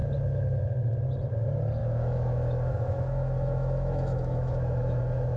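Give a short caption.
Off-road vehicle engine running steadily as it drives a dirt trail, the drone shifting a little in pitch with throttle. Heard up close through a camera mounted on the vehicle.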